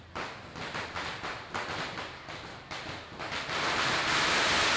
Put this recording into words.
Traditional temple festivals, Firecrackers